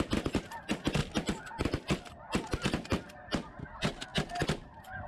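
A volley of shotgun blasts from several hunters firing at a flock of snow geese at once: dozens of shots in quick, overlapping succession for about five seconds. Snow goose calls carry on underneath.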